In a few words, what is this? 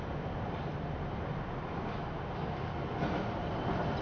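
monorail train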